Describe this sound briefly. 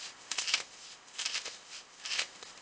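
Scissors snipping through a packing-foam ring, trimming a thin sliver off its edge: a long run of short, irregular cuts.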